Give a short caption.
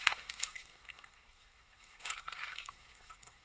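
Hands sloshing and splashing in shallow muddy water in irregular bursts as they grope through the mud for fish, with a couple of sharper slaps.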